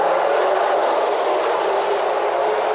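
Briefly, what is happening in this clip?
Steady street traffic noise: cars passing over a wet road, making a continuous even rush.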